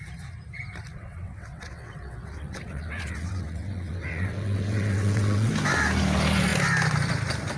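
Crows cawing several times, loudest about five and a half to six and a half seconds in, over the rustle of dense brush and leaves being pushed through.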